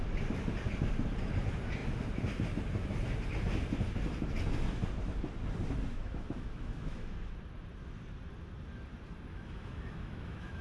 Mediapark, Köln - pedestrian bridge, trains, night ambience
Köln, Mediapark, pedestrian bridge, busy train traffic here all day and night
(Sony PCM D50, Primo EM172)